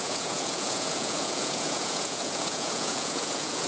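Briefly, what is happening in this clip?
Creek water rushing over rocks in a fast riffle, a loud steady noise.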